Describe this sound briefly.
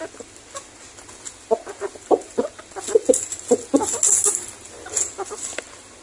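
Javanese native chickens (ayam jawa) clucking softly in short runs of low clucks while foraging, with faint sharp clicks and rustles from pecking and scratching in dry leaf litter.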